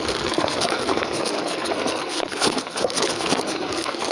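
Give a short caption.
Mountain bike rolling down a dry, gravelly streambed: a steady crunch and rattle of tyres and frame over the rough ground, with sharp knocks from bumps.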